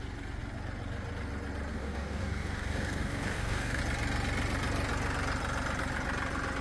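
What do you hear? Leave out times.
Diesel engines of a backhoe loader and farm tractors running steadily.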